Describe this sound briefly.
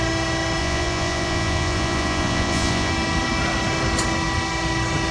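Steady machine hum made of several fixed tones.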